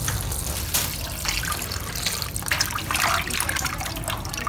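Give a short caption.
Tap water running into a stainless steel sink and splashing over vegetables as they are rinsed by hand, with frequent short splashes and knocks as the produce is handled.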